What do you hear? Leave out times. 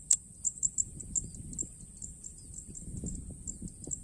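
High-pitched insect trilling, continuous with quick rapid pulses, over an irregular low rumble.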